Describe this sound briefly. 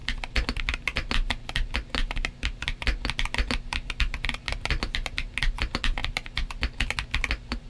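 Typing on a stock Tac Works T3 aluminium 65% keyboard with G-Square Dark Warrior switches and MG Ember Dusk double-shot ABS keycaps.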